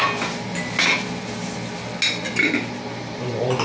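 A few sharp clinks and knocks against a metal cooking pot as chunks of raw meat are packed into it by hand.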